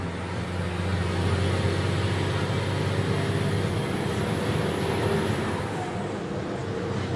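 Chiva bus engine running steadily with a low hum, mixed with road noise, heard from inside the cab as it drives.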